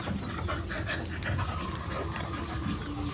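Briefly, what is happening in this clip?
Two dogs play-fighting, wrestling and mouthing at each other's necks, with low drawn-out growls and scuffling.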